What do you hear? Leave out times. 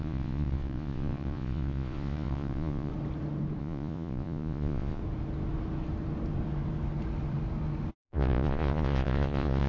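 Motorboat engine running steadily at speed.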